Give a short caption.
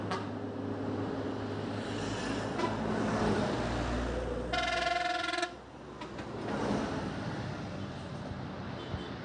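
Large intercity coaches and other traffic passing close by, the engine and road noise swelling as each goes past.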